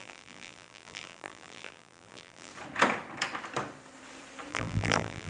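A door being opened on the way outside: a few knocks about two and a half seconds in, then a louder rumbling rattle near the end, with scattered small clicks of the phone being handled.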